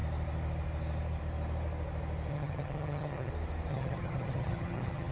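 A long-hood Peterbilt semi truck's Detroit diesel engine idling steadily, a loud, even low rumble.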